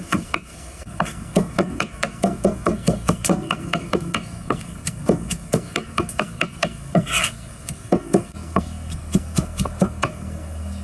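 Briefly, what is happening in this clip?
A cleaver chopping garlic cloves on a thick wooden chopping block. A few scattered knocks come first.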